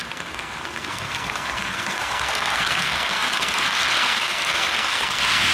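HO scale Athearn Genesis Union Pacific 844 model steam locomotive and its passenger cars running on track: a steady rolling noise of motor and wheels on rails that grows louder throughout, stepping up near the end.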